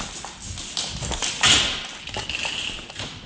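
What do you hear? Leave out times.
Footsteps on a concrete shop floor: irregular light knocks and scuffs.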